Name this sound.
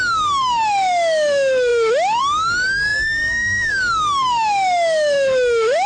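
siren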